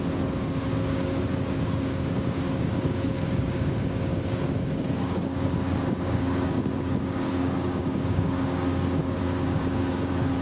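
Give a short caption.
Motorboat engine running at a steady pitch, a constant hum over a rushing noise.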